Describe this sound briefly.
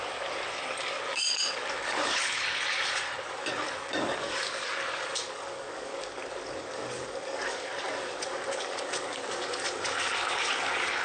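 Fish pieces simmering and bubbling in a cornstarch-thickened soy sauce in a frying pan, stirred with a slotted spatula that scrapes and taps against the pan now and then.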